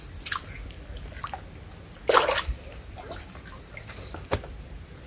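Water splashing and sloshing in a few separate bursts, the loudest about two seconds in.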